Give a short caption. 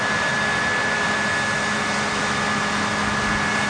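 Claas Lexion 8800 combine harvester running as it harvests wheat and unloads grain through its auger beside a tractor: a steady, dense machine din with a high whine.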